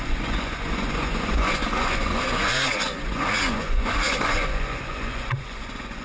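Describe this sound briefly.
Off-road dirt bike engine, heard close from the bike itself, revving up and down as it is ridden over a muddy trail, its pitch rising and falling constantly.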